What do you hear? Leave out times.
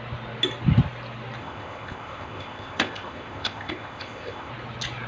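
Close-miked eating sounds: chewing and mouth clicks with scattered ticks of a fork against a plate.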